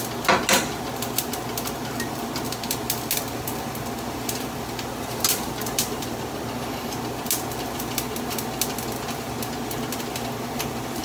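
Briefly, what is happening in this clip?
A buttered grilled cheese sandwich frying on a griddle pan: scattered light crackles and pops over a low steady hum.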